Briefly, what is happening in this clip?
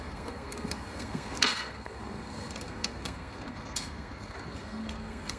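Scattered small clicks and taps of a precision screwdriver and metal parts being handled on an opened Dell Inspiron 14 5401 laptop chassis.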